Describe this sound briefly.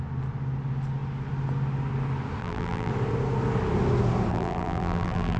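Highway traffic passing close by.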